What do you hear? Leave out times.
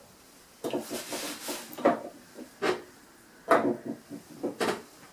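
Hand carving gouge paring hard Japanese zelkova (keyaki) wood in finishing cuts.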